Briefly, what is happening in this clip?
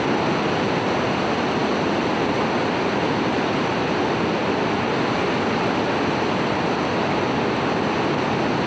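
Steady rush of surf breaking on a river-mouth bar.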